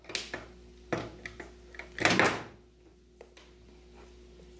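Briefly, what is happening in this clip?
Tools being handled in a cardboard box: a string of about five irregular rustles, clatters and knocks.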